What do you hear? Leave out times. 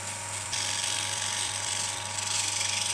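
Wood lathe running with a steady hum and whine while sandpaper is pressed against a spinning copper billet, a rough hissing scrape that smooths its machined finish.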